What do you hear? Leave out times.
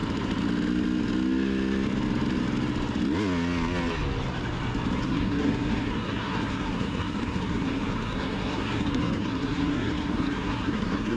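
Off-road motorcycle engine running hard, its pitch climbing and falling again and again with the throttle, with three sharp drops and climbs, over a steady rushing noise.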